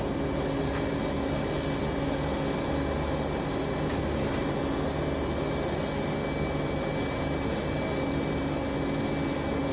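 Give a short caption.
Lattice-boom crane's diesel engine running steadily: a constant drone with a few unchanging hum tones and a faint high whine above it.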